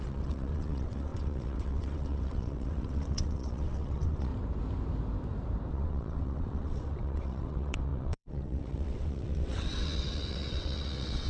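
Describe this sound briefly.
Wind buffeting the microphone, a steady low rumble.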